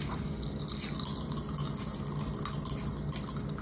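Popping candy crackling in open mouths: faint, irregular sharp pops and clicks.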